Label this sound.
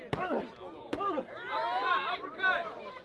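punch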